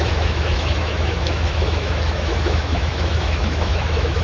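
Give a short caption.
Small rocky creek running, a steady trickling wash over a low steady rumble.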